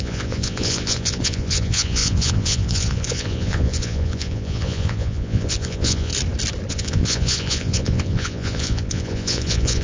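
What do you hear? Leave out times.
Small metallic clicks and scrapes of a spark plug socket, swivel extension and ratchet being fitted onto a spark plug on a standby generator's engine.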